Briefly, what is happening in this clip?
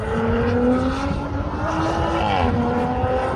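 Audi RS4's twin-turbo V6 accelerating hard past and away up the hill, its pitch climbing through each gear and dropping at several upshifts. Wind buffets the microphone.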